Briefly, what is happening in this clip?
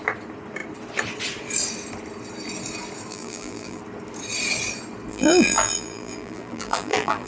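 Ceramic cups, saucers and metal utensils clinking and knocking as they are handled behind a coffee bar, a couple of dozen separate strikes, many of them ringing briefly, over a steady low hum.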